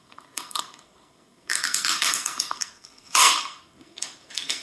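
A plastic loose-powder jar and its packaging being worked open by hand: scattered clicks and a run of crackles, then one loud sharp snap about three seconds in, followed by a few lighter clicks.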